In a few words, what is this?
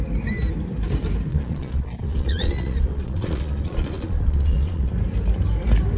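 kitten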